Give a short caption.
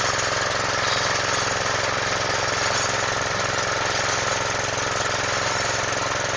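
An engine running steadily at a constant speed.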